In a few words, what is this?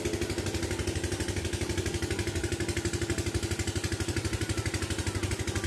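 engine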